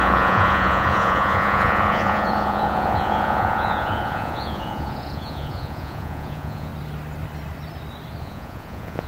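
A passing vehicle's noise with a low hum fades away over about five seconds. Birds chirp as it dies down, and there is a single click near the end.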